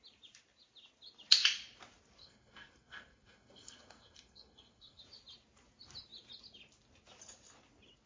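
A training clicker clicks once, sharply, about a second in, marking the puppy's response. Faint light ticks and crunching follow as the puppy moves about on the hardwood floor and eats the treat.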